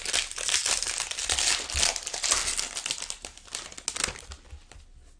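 Foil wrapper of a Bowman Draft jumbo baseball card pack being torn open and crinkled. The crackling starts just after the beginning and dies away about four seconds in.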